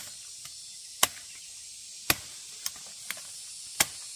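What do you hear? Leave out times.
Machete chopping through the strands of a harvested palm fruit cluster.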